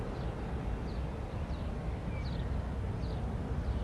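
Steady low rumble of an Airbus A320neo's Pratt & Whitney PW1100G geared turbofan engines as the airliner climbs away after takeoff. Over it, a small bird chirps faintly, about once every second or less.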